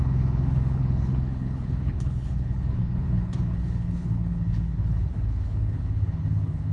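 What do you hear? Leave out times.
Bus's Detroit Diesel engine running under way, heard from inside the cab: a steady low drone whose note shifts a few times.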